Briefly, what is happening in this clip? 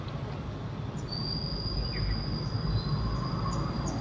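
Outdoor street ambience.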